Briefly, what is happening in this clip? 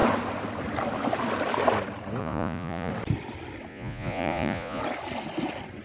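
Small lake waves washing in and draining back over a pebble beach at the water's edge.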